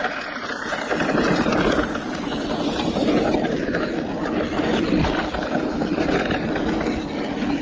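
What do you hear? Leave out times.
Giant Reign E+ electric mountain bike ridden down a dirt trail.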